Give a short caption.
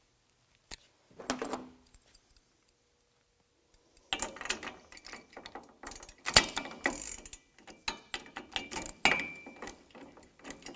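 Hand ratchet clicking in several bursts with short pauses as the bolts on a steel truck-bed rack bracket are run in and tightened.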